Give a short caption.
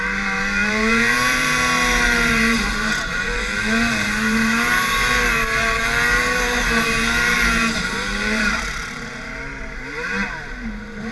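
Turbocharged Arctic Cat snowmobile engine pulling through deep powder snow, its pitch rising and falling again and again as the throttle is worked.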